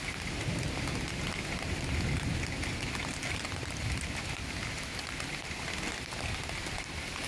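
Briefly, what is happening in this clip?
Heavy rain falling in big drops, with many individual drops tapping close by over a steady hiss of rain.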